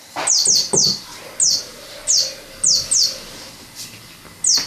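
A grey plush toy mouse squeaking over and over as a cat grabs and kicks it: about nine short, high chirps, each falling in pitch, with a few dull thumps from the cat's grappling in the first second.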